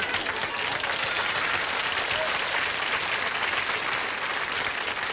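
Studio audience applauding steadily, a dense patter of many hands clapping.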